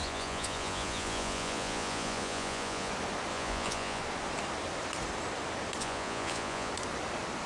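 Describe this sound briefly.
Steady wind rushing through the forest trees.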